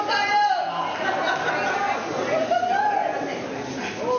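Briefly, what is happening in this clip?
Women's voices calling out a cheer in long, drawn-out notes that rise, hold and fall.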